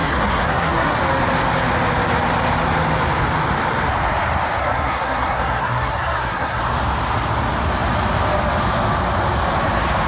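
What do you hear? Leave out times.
Steady interstate highway traffic: tyres and engines of cars and tractor-trailers passing.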